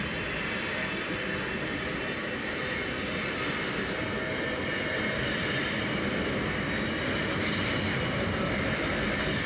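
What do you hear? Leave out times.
Wagons of a long freight train rolling past close by.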